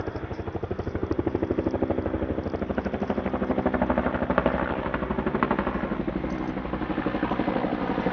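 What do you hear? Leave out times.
Firefighting aircraft engines overhead: turboprop air tankers and a Bell medium helicopter's turbine and rotor.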